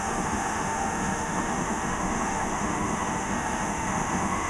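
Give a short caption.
Small handheld cooking gas torch burning with a steady hiss, its flame playing on a small iron armature that is being heated for bluing.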